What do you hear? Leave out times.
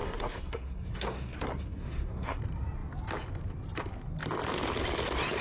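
Tumble Bee RC stunt car's electric drive motors whining and its knobby rubber tyres scrubbing and squealing on rough concrete as it drives, spins and flips.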